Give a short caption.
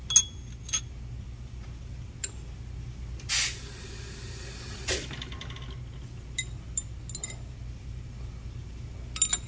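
Machine shop reaming of cylinder-head valve guide bores: a steady low motor hum under a string of sharp metal clinks and taps as the reamer and tooling are handled in the cast-iron head.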